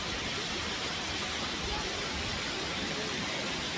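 Water pouring steadily over a concrete dam spillway and splashing into the pool below, an even rushing noise.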